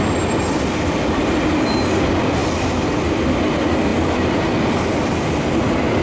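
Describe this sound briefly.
EF64 1000-series electric locomotive approaching and passing while hauling a 205-series commuter train set.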